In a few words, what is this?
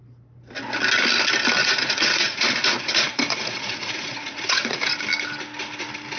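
rattling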